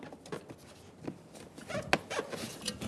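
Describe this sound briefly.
Plastic grille clips snapping into a 2007-2011 Toyota Camry bumper cover as the grille is pressed into place by hand: irregular clicks, knocks and creaks of hard plastic.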